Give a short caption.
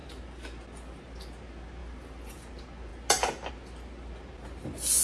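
Metal fork and knife lightly clinking on a plate while eating pancakes.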